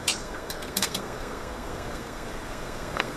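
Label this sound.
insect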